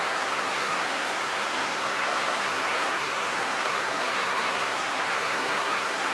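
Steady, even hiss of outdoor noise at a constant level, with no distinct events.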